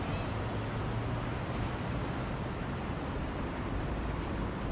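Ocean surf washing over a rock shelf, with rain, heard as a steady, even rush of noise.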